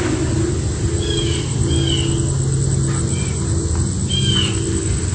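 Outdoor ambience: an insect's steady, high, finely pulsing trill, with a few short downward bird chirps and a low steady hum underneath. A couple of light knocks come just after the start.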